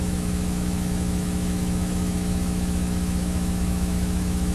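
Steady hiss with a low electrical hum underneath, unchanging throughout: the background noise of the recording and sound system, with no other sound.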